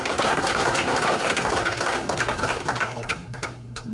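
Audience applauding: many hands clapping at once, thinning and dying away near the end.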